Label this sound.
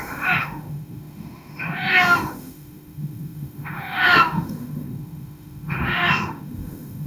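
cat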